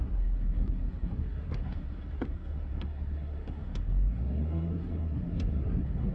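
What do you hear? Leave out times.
Subaru WRX's turbocharged flat-four engine, fitted with a COBB Big SF cold air intake, heard from inside the cabin while driving.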